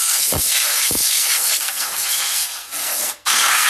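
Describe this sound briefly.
Compressed-air blow gun hissing in a steady blast as it blows mud, brake dust and rust out of the rear parking-brake shoes.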